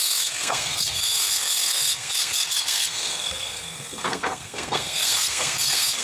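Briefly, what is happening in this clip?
Wooden boards scraping and knocking as they are clamped and handled.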